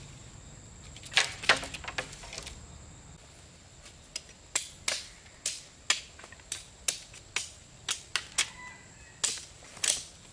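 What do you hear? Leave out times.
Repeated chopping blows from a hand tool. A few scattered knocks come first.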